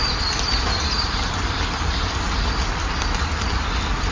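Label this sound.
birds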